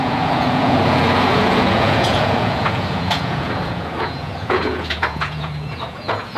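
A motor vehicle passing by: its engine noise swells to a peak about a second in, then fades away over several seconds. Light clicks and knocks follow near the end.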